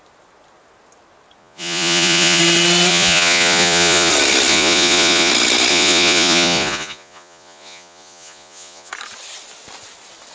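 Stihl chainsaw in an Alaskan chainsaw mill, fitted with a ripping chain, running at full throttle through a rip cut in a Douglas fir log. It starts suddenly about one and a half seconds in, holds a high steady pitch for a moment, then the engine pitch sags steadily over several seconds as it labours in the cut, and it stops abruptly about six and a half seconds in.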